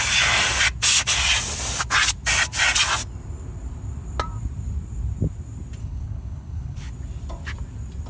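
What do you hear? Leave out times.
Aerosol spray can hissing onto a rusty rear wheel hub and brake assembly to clean it.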